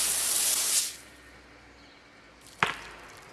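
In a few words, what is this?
ambient noise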